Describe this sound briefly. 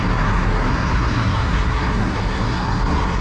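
City street traffic.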